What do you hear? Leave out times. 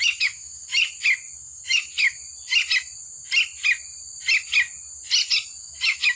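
Juvenile yellow-vented bulbul (trucukan) calling.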